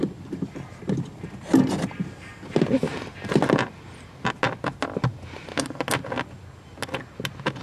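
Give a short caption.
Scattered metal clicks, knocks and light clinks as a Lokar accelerator pedal arm is pushed onto its splined pivot and a small fastener is handled.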